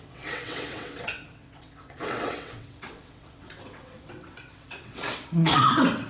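Noodle soup being slurped from bowls, several short slurps, with a spoon and chopsticks clinking on ceramic bowls. Near the end come louder slurps and a satisfied 'mm'.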